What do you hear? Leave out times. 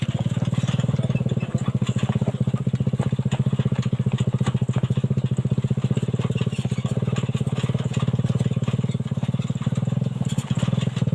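Suzuki Satria FU 150cc single-cylinder four-stroke engine of a homemade buggy running steadily while the buggy is driven.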